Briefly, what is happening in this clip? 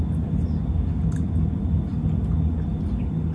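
A steady low background hum, with a few faint small clicks over it.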